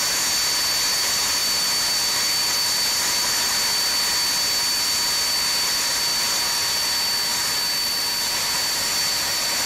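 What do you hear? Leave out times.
Handley Page Victor K2's Rolls-Royce Conway turbofan engines running on a ground run: a loud, steady jet noise with a high-pitched whine held on one note.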